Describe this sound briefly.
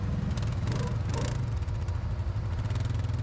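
Can-Am Outlander 1000 XMR ATV's V-twin engine running steadily.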